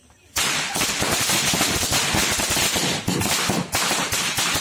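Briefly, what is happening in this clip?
A string of firecrackers going off in rapid succession.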